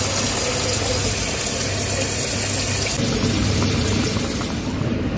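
Water poured from a bowl into a hot frying pan of chicken, splashing and sizzling as it hits the pan. The sound changes a little about three seconds in.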